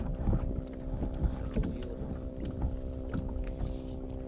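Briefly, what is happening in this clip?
Small boat engine running at a steady speed, with irregular knocks and splashes over it.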